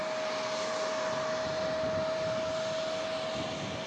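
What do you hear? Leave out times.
Bombardier CRJ900 regional jet's two rear-mounted General Electric CF34 turbofans running at taxi power as it rolls past.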